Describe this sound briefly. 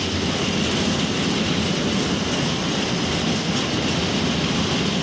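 Freight train's container flat wagons, many of them empty, rolling past: steel wheels running on the rails in a steady, unbroken noise.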